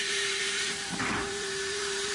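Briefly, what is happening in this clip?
Pneumatic loading mechanism of an automatic-loading CNC router, moving a board onto the bed with vacuum suction cups.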